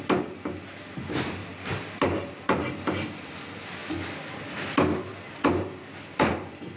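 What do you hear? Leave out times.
Cleaver chopping a ribbon fish into steaks on a thick wooden chopping block: about a dozen and a half sharp chops, often in quick pairs or threes, with quieter stretches between.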